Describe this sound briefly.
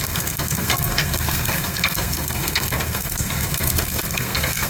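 Wood fire burning in a fireplace, crackling with irregular sharp pops, a few of them much louder, over a steady low rumble.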